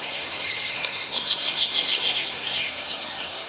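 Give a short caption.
Songbirds singing over a steady outdoor hiss.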